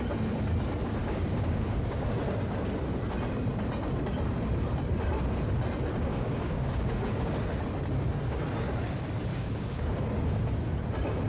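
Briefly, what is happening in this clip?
Steady clatter and rumble of steel wheels on rails as the cars of a double-stack intermodal container train roll past close by.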